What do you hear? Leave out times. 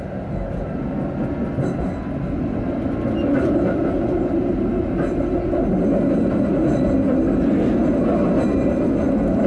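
Tram running along street track.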